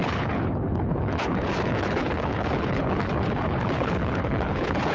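Wind rushing over the microphone in a car travelling at highway speed, mixed with road noise: a loud, steady rush.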